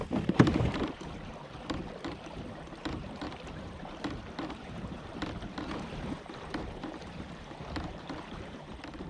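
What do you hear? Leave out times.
Fishing kayak moving through calm water: a steady swish of water along the hull, with scattered light knocks and clicks.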